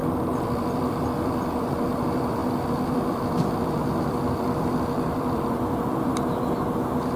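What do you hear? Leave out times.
Steady low mechanical drone with a constant rush of background noise, and a few faint clicks.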